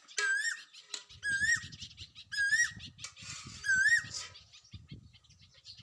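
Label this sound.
bird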